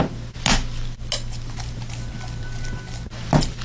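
Four short, sharp knocks of objects and tools being set down on a hard work surface during paint mixing; the loudest comes under a second in, the last near the end.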